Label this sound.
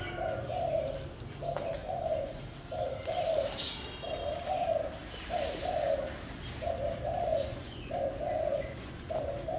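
dove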